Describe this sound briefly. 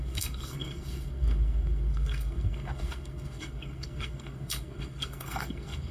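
Close-miked chewing of a crunchy iceberg-lettuce salad with chicken and bacon bits: irregular crisp crunches and small wet clicks of the mouth, scattered throughout.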